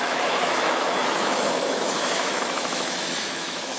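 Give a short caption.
Learjet 60's twin turbofan engines at takeoff power: a loud, steady jet roar as the business jet rolls down the runway and departs.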